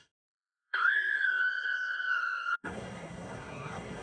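A brief whoosh, then, about a second in, a shrill high-pitched scream held steady for nearly two seconds that cuts off abruptly, followed by the murmur of an outdoor crowd.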